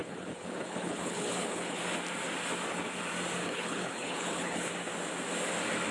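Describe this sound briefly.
Networker Turbo diesel multiple unit running at the station.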